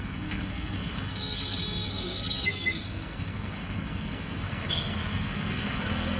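Steady low rumble of machine-like background noise, with a few brief faint high chirps about halfway through.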